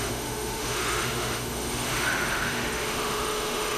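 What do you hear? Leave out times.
Vacuum cleaner running steadily, its suction drawn through a pet-grooming nozzle on the hose.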